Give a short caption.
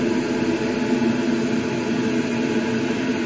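Kitchen appliance running with a steady, loud machine hum made of a few low droning tones over a whooshing noise.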